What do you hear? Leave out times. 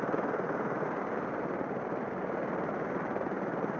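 Helicopter turbine and rotors running on the ground.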